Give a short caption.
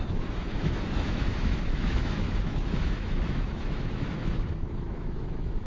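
Wind buffeting the rider's microphone while riding a motorcycle at speed, a loud steady rumble with engine and road noise underneath.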